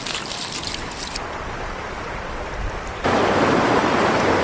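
Water poured from a container splashing onto a smouldering log fire, ending about one and a half seconds in. From about three seconds in, the louder, steady rush of a fast-flowing, high river.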